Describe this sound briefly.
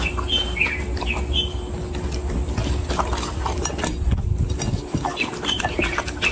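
Chocolate Labrador chewing and eating raw meat from a glass dish: wet chewing with many sharp clicks and a few short high squeaks.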